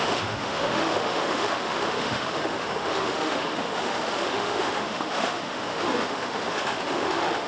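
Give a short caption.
Steady crackling and rattling of loose plastic bottles tumbling in a recycling line's feed hopper, mixed with machinery running.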